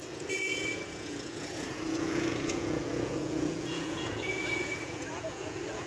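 Busy market street traffic: motor vehicles running steadily, with two short horn beeps, one soon after the start and another about three-quarters of the way through.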